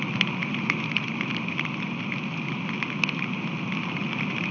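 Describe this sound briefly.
Steady rain falling, with many small raindrop ticks scattered over an even hiss and a low steady hum underneath.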